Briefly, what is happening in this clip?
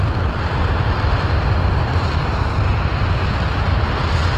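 An RS-25 liquid-hydrogen/liquid-oxygen rocket engine firing steadily in a long hot-fire test: a loud, continuous deep rumble with a rushing hiss over it that holds level without a break.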